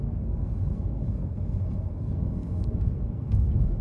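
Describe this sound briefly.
A car driving on a city road.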